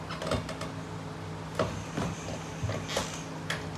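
Tarot deck being worked by hand to pull out a card: several irregular light clicks and snaps of cards against each other.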